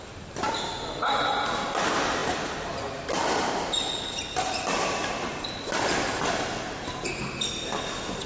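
Badminton rackets striking a shuttlecock in a fast rally: several sharp hits a second or two apart, with short high squeaks of shoes on the court mat in between, echoing in a large hall.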